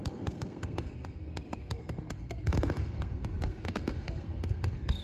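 Aerial fireworks firing: an irregular string of sharp pops and cracks as comets launch and burst, with a dense crackle about two and a half seconds in. Near the end a high firework whistle starts and falls slightly in pitch.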